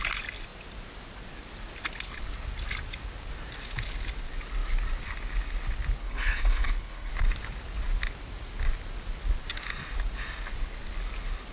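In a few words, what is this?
handling noise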